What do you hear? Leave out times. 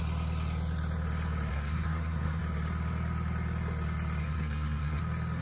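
Komatsu D20P bulldozer's diesel engine running steadily.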